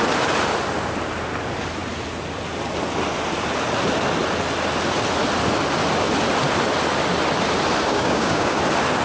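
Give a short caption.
Ocean waves breaking and washing onto the shore.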